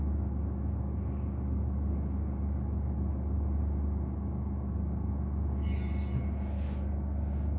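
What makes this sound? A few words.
elevator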